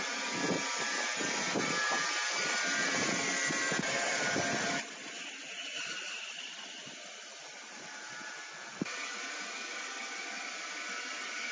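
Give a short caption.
Horizontal band sawmill running, its blade cutting through a large hardwood log with a steady high whine and hiss.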